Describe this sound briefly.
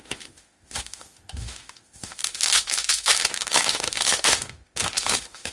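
Trading cards and their foil pack wrapper being handled.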